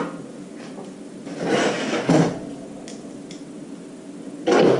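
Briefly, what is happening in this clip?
Mr. Heater Buddy heater's plastic housing being handled and screwed back together: a run of screwdriver clicks and scrapes as the front screws are driven, with knocks as the heater is turned and set down on a wooden table.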